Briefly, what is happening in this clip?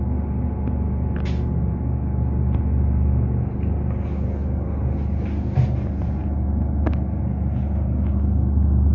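Inside an original 1990s Thyssen elevator car: a steady low machine hum with scattered clicks and knocks.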